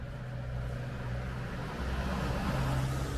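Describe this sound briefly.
A motor vehicle drives past close by over a steady street traffic rumble.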